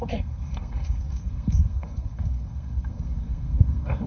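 Low wind rumble on the microphone, with a short high call about a third of a second in and a couple of soft knocks later on.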